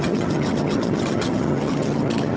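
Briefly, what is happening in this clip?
A crayon rubbing on paper in rapid back-and-forth strokes as an area is coloured in, a steady dry scratching with no break.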